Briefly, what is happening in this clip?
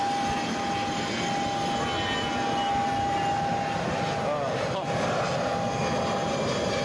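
Jet aircraft engine running, a steady high whine over a rushing noise.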